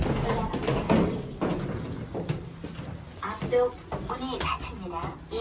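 Low, indistinct voices with some handling noise, and a single sharp knock about a second in.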